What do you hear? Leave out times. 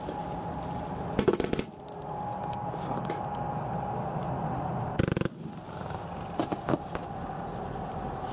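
Blackboxx Fireworks 'Feuerhengst' firework battery firing.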